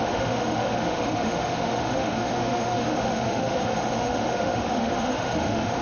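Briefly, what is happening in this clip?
Vacuum cleaner running steadily, its nozzle held against a bare stomach.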